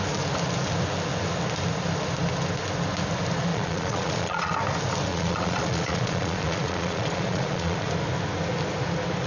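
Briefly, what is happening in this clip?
Chopped onions sizzling in hot oil with cumin seeds in a frying pan.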